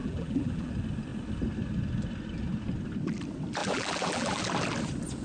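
Steady wind and water noise around a small boat. About three and a half seconds in, a hooked pollack splashes at the surface for a second or so as it is drawn alongside.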